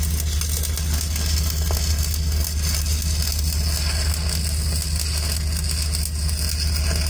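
Shielded metal arc (stick) welding on the underside of a large steel pipe: the arc crackles and sizzles steadily, with a constant low hum beneath it.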